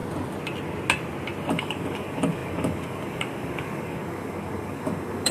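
Metal spoon stirring melting chocolate ganache in a glass bowl, clicking lightly and irregularly against the glass, over a low steady background noise.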